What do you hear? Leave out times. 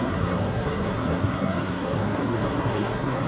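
Steady outdoor background rumble and hiss.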